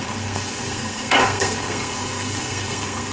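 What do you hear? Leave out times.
Vadai deep-frying in hot oil in a steel kadai, sizzling steadily, with a few sharp clinks of a metal spoon against the pan as they are turned.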